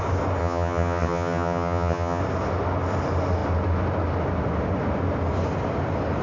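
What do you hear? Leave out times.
MTR M-Train electric multiple unit heard from inside the car while running between stations: a loud, steady rumble of wheels on rail and running gear with a strong low hum.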